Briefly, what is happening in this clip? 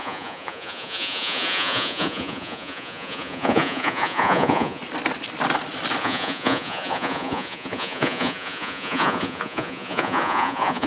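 Mountain bike rolling over a rough dirt trail: irregular crunching and clicking of tyres on gravel and rattling of the bike.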